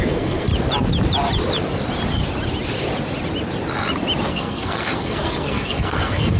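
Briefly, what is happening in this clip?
Young goslings and ducklings peeping: many short, high chirps that rise in pitch, scattered through the whole stretch, over a low rumble with a few brief bumps.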